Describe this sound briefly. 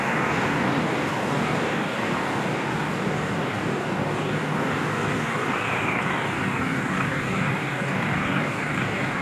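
Tractor-driven mini rice mill running steadily, powered by a New Holland 3630 diesel tractor: an even drone of the engine and the mill machinery.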